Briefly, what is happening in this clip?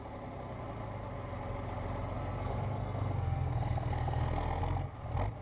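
Heavy diesel engine running and growing steadily louder, with a high whistle that slowly falls in pitch.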